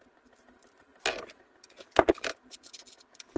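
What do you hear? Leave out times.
Scattered sharp clicks and clacks of a hand tool and metal connectors worked on solar cable while wiring, with the loudest run of clicks late on.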